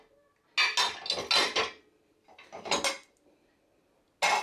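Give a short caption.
Ceramic plates and bowls in a dishwasher rack clinking and clattering against one another as they are handled, in about four short bursts with brief pauses between them.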